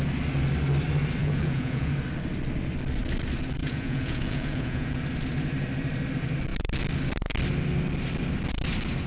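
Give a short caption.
Mercedes-Benz Citaro city bus engine running with the bus standing still, loud with its pitch wavering up and down.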